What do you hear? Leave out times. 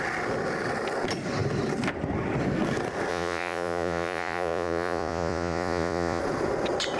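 Skateboard wheels rolling on rough concrete, a steady grinding rumble, with a few sharp knocks along the way.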